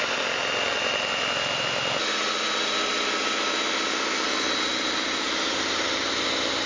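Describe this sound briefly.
Electric hand mixer running steadily, its beaters whipping cream in a bowl.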